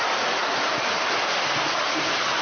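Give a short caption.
Steady rush of flowing water in a polar bear's pool, with a few brief faint knocks.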